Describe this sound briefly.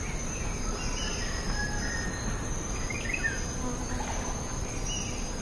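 A steady high-pitched insect chorus.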